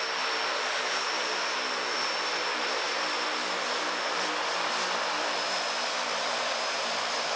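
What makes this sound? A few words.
turboprop aircraft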